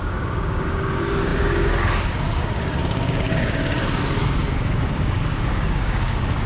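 Auto-rickshaw (tuk-tuk) driving past close by. Its small engine grows louder to a peak about one and a half to three and a half seconds in, then eases away over steady street rumble.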